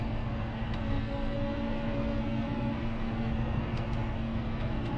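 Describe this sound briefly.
John Deere 6215R tractor's diesel engine running steadily under work, together with the steady running of the Grimme SE 150 it drives. A few faint clicks sound over the drone.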